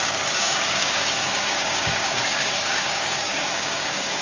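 Mutton and spice paste sizzling in a hot non-stick pan as a little water is poured in, a steady hiss that slowly dies down.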